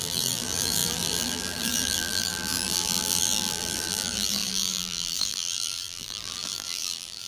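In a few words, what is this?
lorikeet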